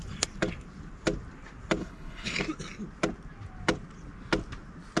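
A steady series of sharp knocks, about three every two seconds, like repeated chopping blows, with a brief hiss near the middle.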